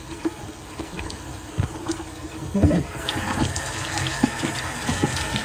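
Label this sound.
faucet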